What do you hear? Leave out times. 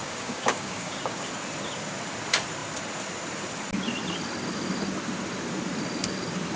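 Sharp, irregular knocks of bamboo poles being handled and set down on a floor of bamboo poles, over a steady high insect drone.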